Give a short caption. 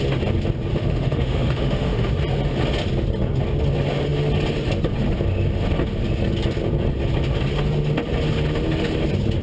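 Rally car engine at full effort on a gravel stage, heard from inside the cockpit: its note repeatedly climbs and drops as it accelerates and shifts, over a steady rumble of tyres on gravel.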